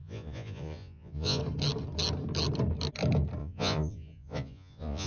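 Hand socket ratchet clicking in quick runs of strokes as a bolt on a car door's window regulator is worked, starting about a second in.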